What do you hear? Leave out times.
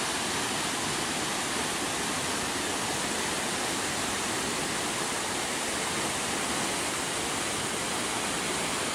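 Flood-swollen mountain river in spate, a muddy, debris-laden torrent, rushing with a loud, steady roar of water. It is a flash flood, running high in a new course after a night thunderstorm.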